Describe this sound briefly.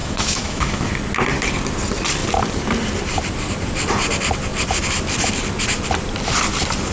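Graphite pencil shading on drawing paper: faint, quick scratchy strokes.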